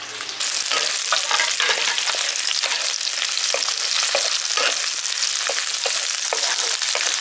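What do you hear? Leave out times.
Onion and capsicum pieces stir-frying in hot oil in a wok.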